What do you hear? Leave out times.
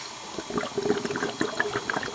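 Underwater sound of a scuba diver breathing through a regulator.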